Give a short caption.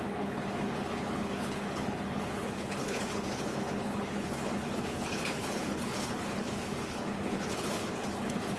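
Cabin sound of a moving route bus: the engine running steadily under a wash of road noise.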